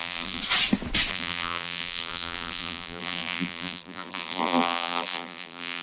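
Water splashing and sloshing in a small ice-fishing hole as a large walleye is held head-down in it and let go. About four and a half seconds in there is a short whine that falls in pitch.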